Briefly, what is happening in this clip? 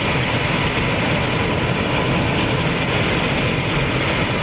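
Sikorsky VH-60N helicopter running at ground idle with its rotors turning: a dense, steady engine and rotor noise with steady whining tones on top.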